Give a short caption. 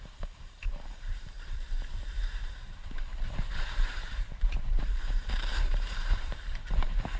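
Wind buffeting a body-mounted camera's microphone during a fast run down a groomed ski slope, a constant deep flutter.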